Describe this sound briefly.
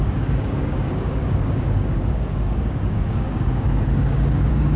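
Steady low rumble of road traffic.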